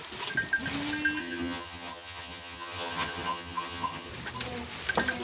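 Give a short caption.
Goats bleating several times while the herd feeds.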